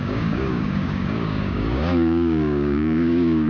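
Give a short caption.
Motocross bike engine under race throttle, its note sweeping up sharply and falling back over and over as the rider accelerates, shifts and rolls off. It has a few brief cuts in the throttle, heard close up from the on-board camera.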